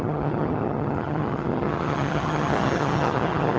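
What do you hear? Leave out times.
MTR Island Line M-Train entering an underground platform.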